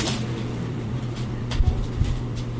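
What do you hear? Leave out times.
A few light knocks and thumps from a cat wand toy and bare feet on a laminate floor during play.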